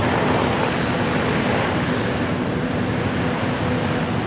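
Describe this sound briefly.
Fire hose stream spraying hard onto a burning vehicle: a steady rushing hiss of water with spatter, over a faint steady low hum.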